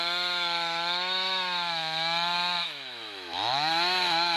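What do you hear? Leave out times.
Petrol two-stroke chainsaw running at high revs while cutting branches. The engine pitch falls and climbs back a few times as the throttle is let off and squeezed again.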